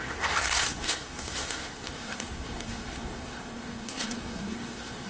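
A few brief, soft rustles: one cluster about half a second to a second in, and single ones near 4 s and near the end, over a quiet outdoor background.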